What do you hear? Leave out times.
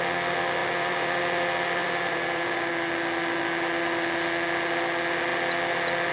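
Kyosho Caliber 30 RC helicopter hovering: its small nitro engine and rotor running with a steady buzzing whine.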